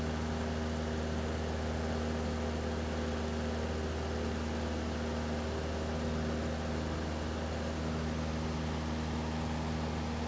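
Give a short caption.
Cessna 172's piston engine and propeller at takeoff power, heard from inside the cabin as a steady, loud drone through lift-off and the climb-out.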